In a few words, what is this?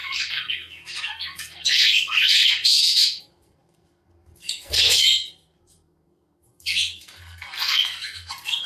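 budgerigar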